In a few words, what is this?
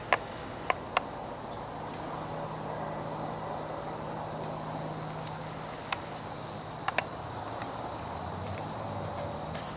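insects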